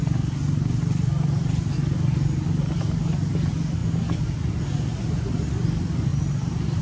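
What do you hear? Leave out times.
A steady low engine hum, like a motor vehicle running, with a few faint short clicks over it.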